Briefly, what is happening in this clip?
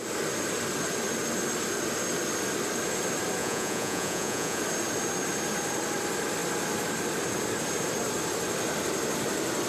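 Helicopter turbine engine running on the ground with the main rotor turning, a steady high turbine whine over a constant rush of noise. The helicopter is an AS350 Écureuil-type single-engine turbine helicopter.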